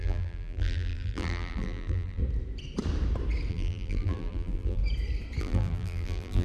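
Doubles badminton play in a large sports hall: irregular sharp knocks and thuds of racket strikes and footfalls over a steady low hall rumble, with a few short squeaks.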